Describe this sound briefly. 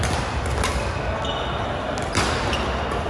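Badminton rally.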